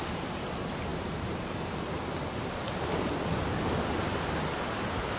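Ocean surf washing on a beach: a steady, even rush of noise with no distinct breaks.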